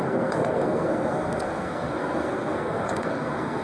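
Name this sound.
transport noise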